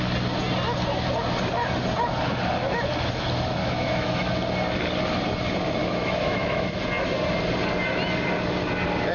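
Beach ambience: surf washing in, people talking, and dogs barking and yipping, over a steady low hum.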